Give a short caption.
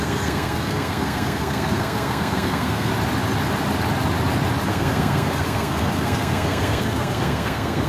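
Heavy construction machinery engines running steadily: a continuous low rumble of excavators and dump trucks working.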